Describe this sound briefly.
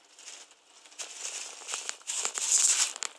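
Sticky tape being pulled off the roll in a handful of short, hissing tearing pulls.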